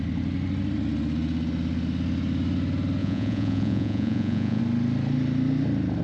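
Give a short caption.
Harley-Davidson Breakout 117's Milwaukee-Eight 117 V-twin running through Vance & Hines Eliminator 300 slip-on mufflers under way. Its note climbs in pitch as it pulls through the gears, with several short dips where the rider shifts or rolls off the throttle.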